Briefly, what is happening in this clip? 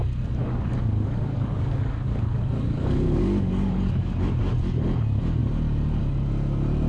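Honda Rancher 420 ATV's single-cylinder four-stroke engine running under way, its pitch rising and falling several times as the throttle is opened and eased off.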